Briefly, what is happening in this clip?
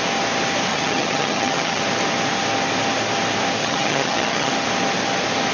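Steady ventilation-fan noise filling a small room, constant in level, with a thin high steady hum running through it.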